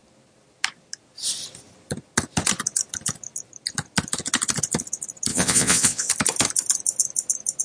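Typing on a computer keyboard: a rapid run of key clicks, preceded by a few separate clicks. Near the end the typing stops and gives way to a fast, even series of light, high ticks.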